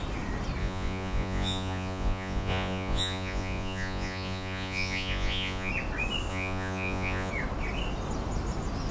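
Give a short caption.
Birds chirping in short, high calls scattered throughout.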